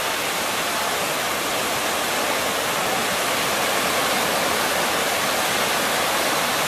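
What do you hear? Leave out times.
Steady rushing noise of ocean surf and wind.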